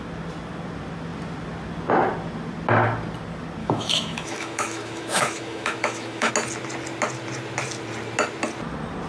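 Two sharp knocks about a second apart, then a spoon clinking and scraping against a glass mixing bowl in quick, irregular ticks while glutinous rice flour is stirred into pumpkin purée.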